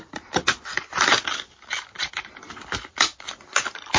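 Discs and a steelbook case's plastic disc tray being handled: a run of sharp plastic clicks, a brief scraping rustle about a second in, and two louder clicks near the end.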